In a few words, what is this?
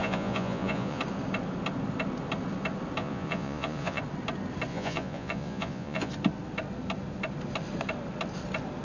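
car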